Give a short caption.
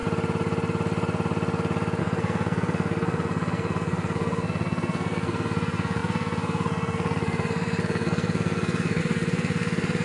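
Small petrol engine of a HINOTA portable water pump running steadily while it pumps water.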